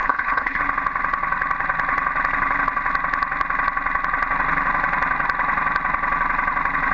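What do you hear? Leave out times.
Dirt bike engine running, its low note stepping up and down with the throttle.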